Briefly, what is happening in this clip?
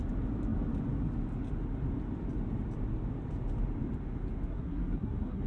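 Inside the cabin of a 1973 Mercedes-Benz 450SEL on rough, broken pavement: a steady road and tyre rumble with a few sharp knocks from bumps.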